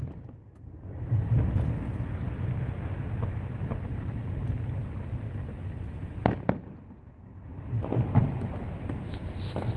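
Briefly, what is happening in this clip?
Distant fireworks display.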